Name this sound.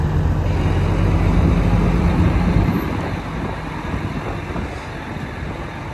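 truck engine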